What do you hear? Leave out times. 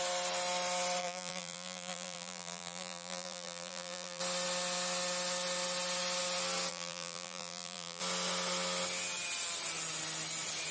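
Angle grinder with a cut-off disc, mounted in a cut-off stand, running at full speed with a steady whine that starts abruptly.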